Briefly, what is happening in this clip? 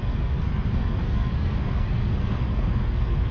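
Tohoku Shinkansen train running at speed, heard from inside the passenger car: a steady, unchanging low rumble with a rushing hiss over it.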